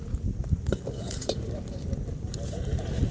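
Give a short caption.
Campfire of dry leaves and twigs crackling, with scattered sharp snaps and pops over a steady low rumble.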